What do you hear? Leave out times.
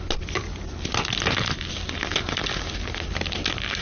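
A sun-dried chalk cylinder crunching and crackling as it is crushed between bare hands into chalk powder.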